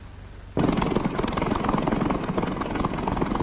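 Propeller aircraft engines running steadily, cutting in abruptly about half a second in over the faint hiss of an old film soundtrack.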